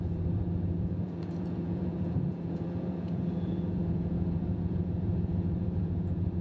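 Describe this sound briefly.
Class 612 RegioSwinger diesel multiple unit heard from inside the passenger compartment while under way: a steady low drone of the diesel engines and running gear.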